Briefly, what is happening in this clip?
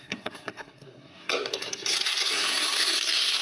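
A stack of paper dollar bills being handled: a few light clicks and taps.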